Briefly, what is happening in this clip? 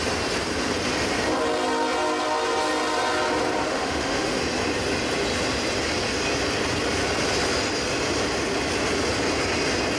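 Freight locomotive's multi-chime air horn sounding four blasts, long, long, short, long, the grade-crossing signal, as the train comes up and passes. Between and after the blasts the locomotive and a string of boxcars and tank cars roll by with a steady rumble and wheel clatter on the rails.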